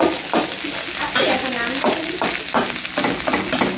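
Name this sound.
wok stir-frying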